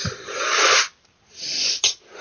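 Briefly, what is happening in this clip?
Someone blowing up a latex balloon by mouth.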